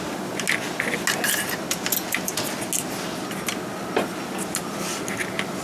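Scattered small clicks and taps of plastic parts and wires being handled on a tabletop, over a faint steady hum.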